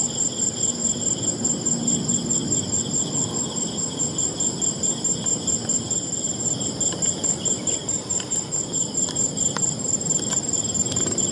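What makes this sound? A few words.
insects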